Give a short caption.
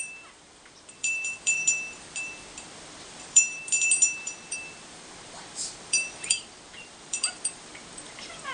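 Small metal cage-toy bell rung by a budgie in several bursts of quick clapper strikes, each strike ringing with a clear high tone.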